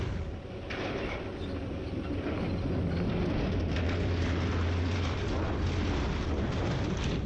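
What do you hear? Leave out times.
Steel-framed water towers toppling and crashing to the ground one after another: heavy rumbling crashes.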